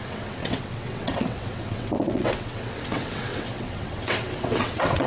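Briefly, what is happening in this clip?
Scattered light clicks and rustles of wires and crimped terminals being handled and worked into a plastic relay socket.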